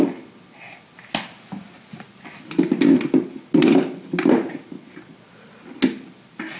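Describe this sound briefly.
Irregular knocks, taps and scuffs on a hardwood floor: a baby's hands slapping the boards and a plastic sippy cup bumping and rolling across them.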